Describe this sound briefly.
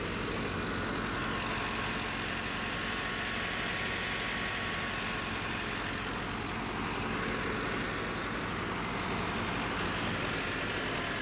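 A wheat thresher running, driven through its PTO shaft and belts by a Massey Ferguson 385 tractor's four-cylinder diesel engine working steadily.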